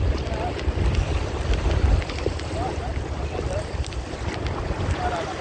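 Wind buffeting the microphone in a continuous, uneven low rumble, over the wash of shallow seawater.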